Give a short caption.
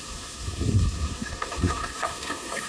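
Water sloshing and dripping around a canoe being paddled, in uneven swells.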